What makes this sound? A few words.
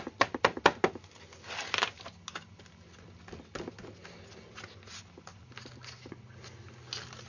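ink pad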